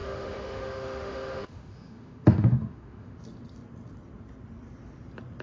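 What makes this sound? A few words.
coffee machine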